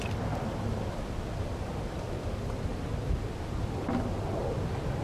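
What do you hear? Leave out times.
Water poured from a bucket into a portable recirculating wet classifier, running down into its pump reservoir, over a steady low rumble.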